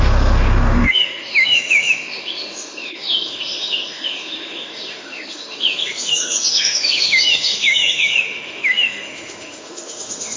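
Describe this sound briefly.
Many birds chirping and calling from the forest.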